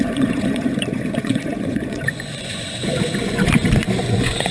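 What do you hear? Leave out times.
Underwater scuba-dive sound.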